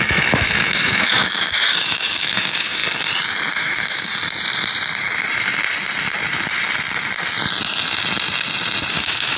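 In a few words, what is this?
welding arc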